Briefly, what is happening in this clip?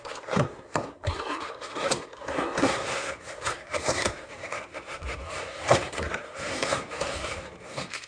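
Cardboard box rustling and scraping as a hand digs inside it and works a glass piece out, with scattered knocks.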